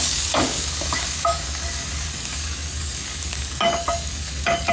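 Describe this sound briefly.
Chopped pepper, onion and chorizo sizzling in a nonstick frying pan.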